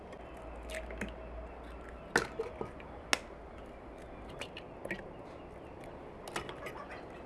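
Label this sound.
hand mixer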